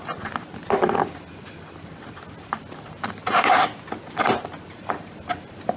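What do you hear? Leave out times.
Irregular small clicks and taps of wooden skewers and fingers on a wooden board as pink fondant is pressed and wrapped around the skewers.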